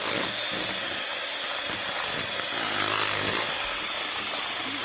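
Sunbeam electric hand mixer running steadily, its beaters churning a thick sweet potato and cream cheese mixture in a plastic bowl.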